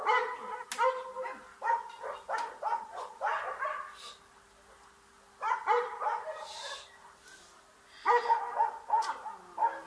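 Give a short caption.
Small black-and-tan dog barking at a cat, rapid volleys of sharp, high barks in three bouts with short pauses between.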